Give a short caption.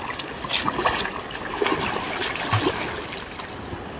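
Seawater splashing and lapping around a swimmer in snorkel and fins.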